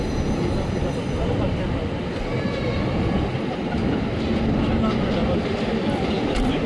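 Steady rumble of a passing train, with a single sharp click about six and a half seconds in.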